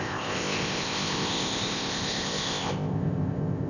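Sub-ohm rebuildable vape atomizer with a 0.11-ohm dual coil of 22-gauge 316L stainless wire, fired during a long draw. The coils and drawn air make a steady hiss for about three seconds that cuts off suddenly.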